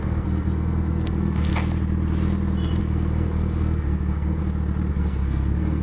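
Suzuki Hayabusa's inline-four running through a Racefit aftermarket exhaust at low, steady revs as the bike is ridden slowly through a turn. A few brief pops come about one and a half seconds in.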